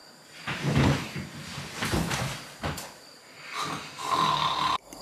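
Ambient soundscape from the Calm meditation app playing through an iPad Pro's speakers: a soft, uneven rushing that swells and fades, with a few brief sharper sounds. It cuts off abruptly shortly before the end.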